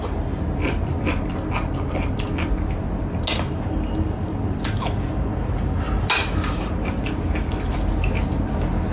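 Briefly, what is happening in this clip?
Mukbang eating sounds: a person chewing a meal of pork leg pickle and rice, with scattered clicks and clinks of dishes.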